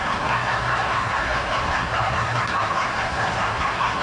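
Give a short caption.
Model railway train running on its track, heard from on board: a steady rolling rattle of wheels on rails with rapid, regular clicking.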